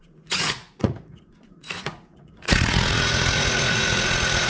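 Power tool running a nut down on a Yamaha Banshee two-stroke engine during reassembly: a few short clatters and a click, then a steady run of about two seconds that cuts off abruptly near the end.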